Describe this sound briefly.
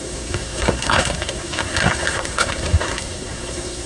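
Small plastic toy figures being handled on a hard, glossy shelf.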